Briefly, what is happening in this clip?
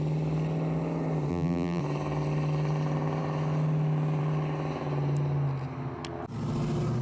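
1971 Chevrolet Camaro's engine under way.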